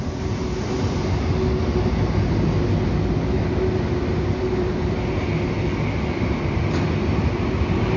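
Frecciarossa high-speed electric train moving slowly through the station: a steady running noise with a sizzling quality and a held hum, and a higher whine joining about five seconds in.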